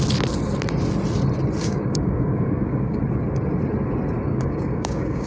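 Steady low rumble of a car driving on a highway, heard from inside the cabin: engine and tyre noise, with a few faint clicks.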